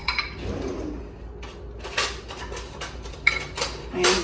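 Metal ladle knocking and scraping against a stainless-steel stockpot and a small serving bowl as soup is ladled out: a string of short clinks, one with a brief metallic ring.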